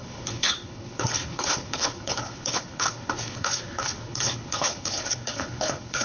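A utensil scraping and tapping cake batter out of a mixing bowl into a tube cake pan: quick, irregular clinks and scrapes against the bowl, starting a little under one and a half seconds in.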